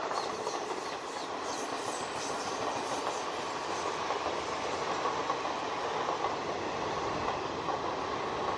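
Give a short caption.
Express train's passenger coaches passing at speed.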